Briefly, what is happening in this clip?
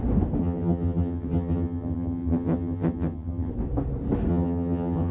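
Tokyu 6000 series electric train pulling away and accelerating, heard from inside the car.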